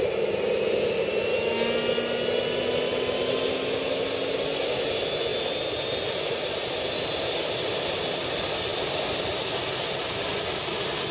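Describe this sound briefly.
JetCat P160 model jet turbine starting up: a whine of several tones that climbs steadily in pitch and grows much louder as the turbine spools up.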